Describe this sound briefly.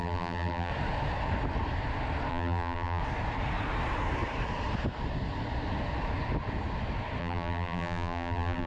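Steady wind noise buffeting the microphone of a camera on a mountain bike ridden fast on asphalt, mixed with the rumble of the bike's tyres on the road surface.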